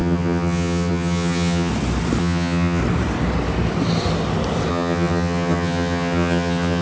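Steady low hum of outdoor background noise with light wind on the microphone.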